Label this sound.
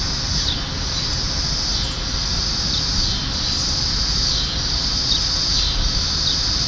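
insects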